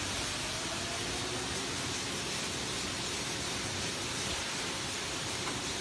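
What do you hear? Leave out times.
Adhesive tape slitting and rewinding machine running with a steady hissing noise.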